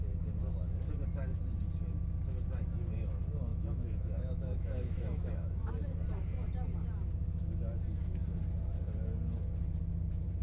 Interior of the case, The dialogue between the passenger, Train message broadcasting, This recording is only part of the interceptionTrain Parking, Binaural recordings, Zoom H4n+ Soundman OKM II